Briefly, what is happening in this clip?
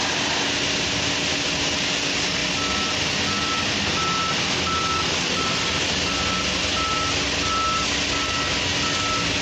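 Diesel engines of a wheel loader and a loaded dump truck running steadily.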